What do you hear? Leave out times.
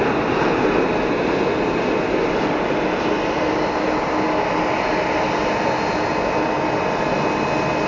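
Jet engines of an Airbus A330 airliner on final approach and touchdown.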